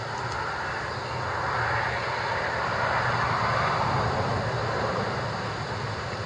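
A vehicle passing on the highway: road and tyre noise swells to a peak midway through and then fades away.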